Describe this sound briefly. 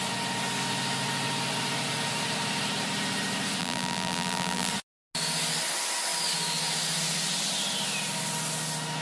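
Walk-behind drum floor sander running steadily as it sands an old solid-wood parquet floor: a loud motor hum with a steady whine above it.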